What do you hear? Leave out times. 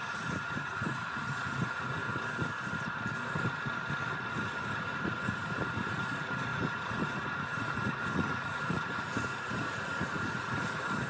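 Wood lathe running steadily, its motor giving a constant high whine over a steady rushing noise.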